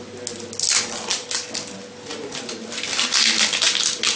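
Plastic wrapping crinkling and light plastic clicks as a carbon filter cartridge is unwrapped and handled, with a few sharp crackles about a second in and a busier run of them near the end.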